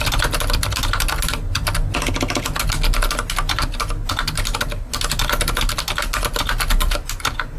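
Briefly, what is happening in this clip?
Fast, continuous typing on a mechanical keyboard with stock Gateron Silent Brown switches in an aluminium housing: a modded MonstarGear XO V3 with a brass plate.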